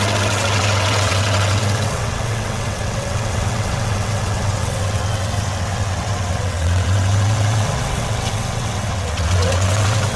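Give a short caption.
Farmall Cub tractor's small four-cylinder flathead engine running steadily under load, driving a sickle bar mower whose knife is cutting the pond-bank grass, with a mechanical clatter over the engine.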